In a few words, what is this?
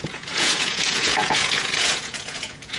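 tissue paper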